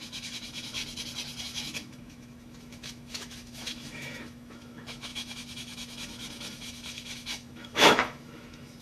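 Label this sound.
buffing block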